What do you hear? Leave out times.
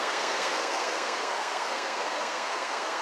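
Steady hiss of ocean surf breaking along a sandy beach.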